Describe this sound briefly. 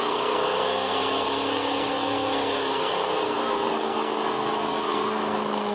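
V8 engine held at high revs during a smoky burnout, its pitch swinging up and down as the throttle is worked, with no break.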